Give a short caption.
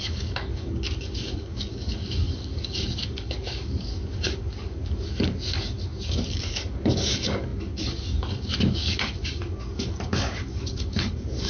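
Paper being folded by hand: faint rustling and crisp crinkles as a sheet is turned and its creases are pressed flat with the fingers.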